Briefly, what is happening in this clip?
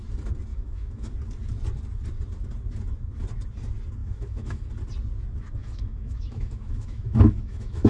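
Newborn puppies suckling at their mother, faint scattered clicks and smacks over a steady low rumble.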